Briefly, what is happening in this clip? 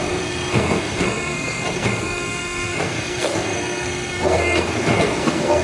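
ARI tire-cutting machine running steadily, its motor giving a constant hum and whine, as the blade cuts through a rotating foam-filled loader tire, with irregular knocks and clicks throughout.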